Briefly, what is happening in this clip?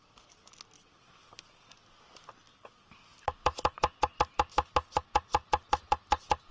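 Cleaver chopping garlic on a wooden chopping block.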